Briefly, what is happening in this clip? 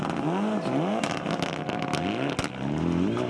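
Rally cars driven hard on a special stage in a run of short clips: engines revving high through gear changes, rising and falling in pitch as each car passes, with tyres scrabbling on loose gravel. The sound changes abruptly several times as one car gives way to the next.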